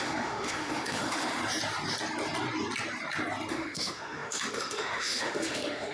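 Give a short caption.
Close-miked chewing of bakso (Indonesian beef meatballs).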